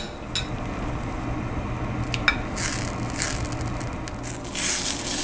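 Butter melting in a stainless steel skillet over a gas flame and being pushed around with a spatula, with a few sharp taps of the spatula against the pan. The melting butter begins to sizzle, the sizzling growing louder in the last second.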